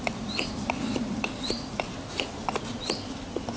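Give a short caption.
Knife carving a small wooden cord spindle against a log.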